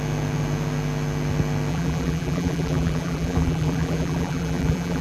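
Steady low electrical hum over faint hiss, with no other sound: the recording's background noise floor.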